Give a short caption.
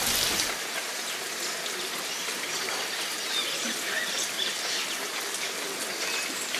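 Steady rain falling: a soft hiss with scattered pattering drops.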